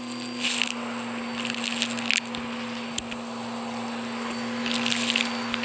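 Vacuum cleaner running with a steady hum through its hose and triangular attachment tool. Bursts of crackling and rattling come several times as grit, lint and small bits of debris are sucked up off the carpet.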